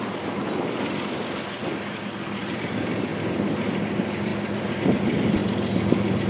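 Double-stack container well cars of a freight train rolling past: a steady rumble of steel wheels on rail with scattered knocks, more frequent near the end.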